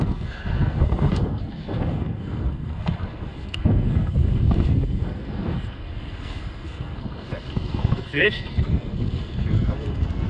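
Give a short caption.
Wind rushing over the microphone as a small open boat travels across the water, a loud, uneven low rumble, with a few short knocks from the hull.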